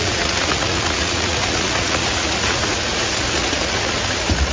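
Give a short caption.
Steady rain falling.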